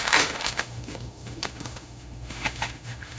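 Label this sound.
wrapper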